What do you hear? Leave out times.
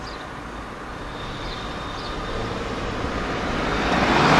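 A car approaching along the road and passing close by.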